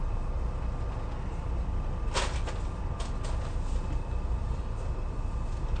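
Steady low rumble inside a SEPTA regional rail passenger car, with a faint steady whine above it. A quick run of sharp clicks and rattles comes about two seconds in.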